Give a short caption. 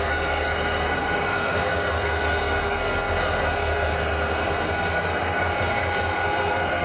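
Union Pacific SD40N diesel-electric locomotive, a 16-cylinder EMD 645 two-stroke, idling at close range. It makes a loud, steady engine drone with several steady high tones over it.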